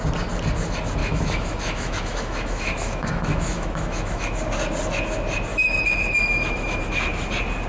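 Chalk writing on a blackboard: a run of short scratchy strokes and taps, with a high thin chalk squeak over the last couple of seconds.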